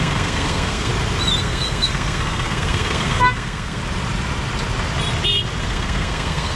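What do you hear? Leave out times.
Busy city road traffic: a steady rumble of engines and tyres, with short vehicle horn toots.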